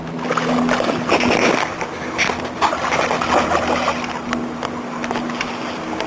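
A hooked carp splashing and thrashing at the water's surface close to the bank as it is played in, in irregular bursts, loudest about one and a half seconds in. A faint steady low hum runs underneath.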